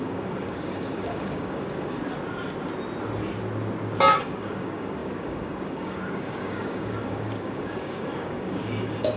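Liquid being poured into an aluminium pressure cooker of rice, a steady pouring sound, with two sharp metal clinks: a loud one about halfway through and a smaller one near the end.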